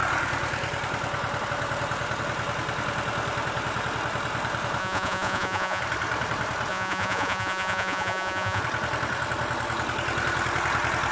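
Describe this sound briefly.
Zetor 25A tractor's two-cylinder diesel engine running steadily while the tractor plows snow with its front blade, heard up close from the driver's seat.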